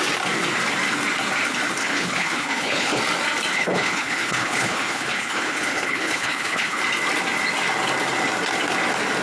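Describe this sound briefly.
Model railway freight train rolling past on sectional track.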